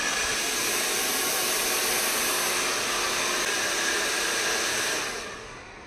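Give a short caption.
Handheld hair dryer blowing hot air through the hair.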